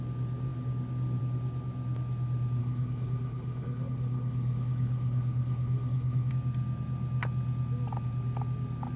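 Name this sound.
hum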